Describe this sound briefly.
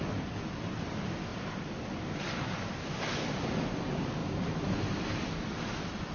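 Wind buffeting the microphone over choppy river water washing and slapping, a steady rushing noise that swells in gusts a few times.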